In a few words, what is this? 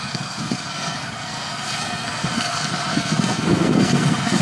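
mini-tractor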